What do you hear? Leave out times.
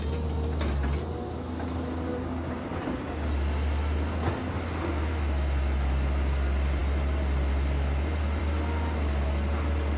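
Caterpillar 320B hydraulic excavator's diesel engine running steadily under load as it digs and swings.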